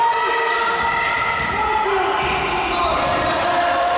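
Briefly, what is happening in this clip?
Basketball game sounds echoing in a sports hall.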